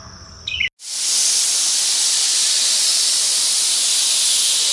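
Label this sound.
rainforest ambience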